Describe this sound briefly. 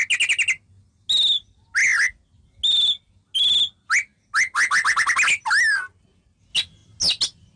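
White-rumped shama singing loudly.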